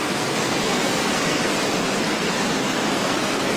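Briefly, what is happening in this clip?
Rushing whitewater of a rocky river in a canyon below the falls.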